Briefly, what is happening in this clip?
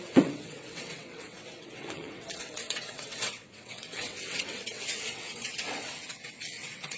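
Plastic packing rustling and crinkling as it is pulled off a sword's hilt.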